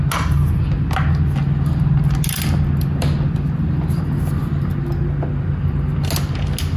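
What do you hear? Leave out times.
A metal wrench clicking and tapping against small screws as it is fitted and turned to snug them down, in irregular single clicks, over a steady low hum.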